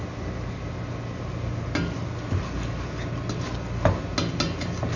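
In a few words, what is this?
stirring pot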